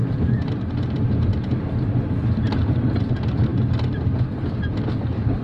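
Steady low rumble of a moving passenger train heard from inside its compartment, with a few faint clicks from the running gear.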